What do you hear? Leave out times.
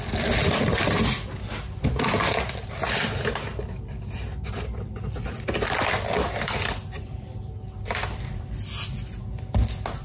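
Hands-on kitchen baking sounds while making banana cake batter.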